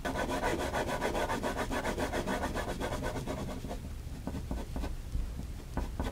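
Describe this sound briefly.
Pencil strokes on paper: scattered light strokes and taps.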